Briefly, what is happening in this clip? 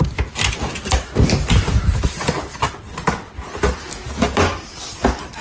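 Cardboard shipping box being opened: a blade slitting the packing tape along the top seam and the cardboard flaps handled, giving irregular scrapes, crackles and knocks.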